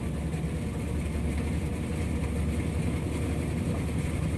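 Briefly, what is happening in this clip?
Consul 16 kg top-load washing machine running with a steady motor hum.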